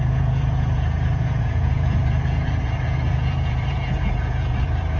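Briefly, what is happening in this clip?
Sound-equipped model diesel locomotive's engine sound, running steadily at low revs, while a model freight train of covered hoppers rolls slowly past.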